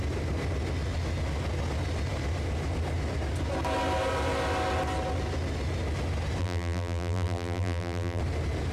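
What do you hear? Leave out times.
Train running at speed with a loud steady low rumble, its horn sounding a chord of several notes.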